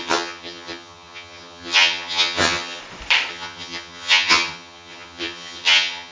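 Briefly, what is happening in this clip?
Manual plunger food chopper being pressed down over and over.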